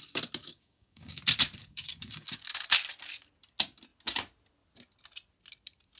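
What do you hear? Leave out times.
Hard plastic parts of a DX Siren Patokaiser toy robot and its Trigger Machine vehicles clicking and clattering as they are handled and snapped together, in bursts of sharp clicks with a few short pauses.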